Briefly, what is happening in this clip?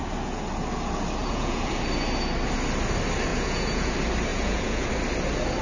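Steady street traffic.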